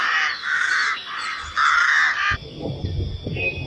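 Harsh, repeated bird calls, about four in a row, which stop suddenly about two and a half seconds in. A low rumble of outdoor noise follows.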